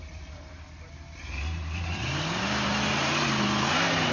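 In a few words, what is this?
off-road vehicle engine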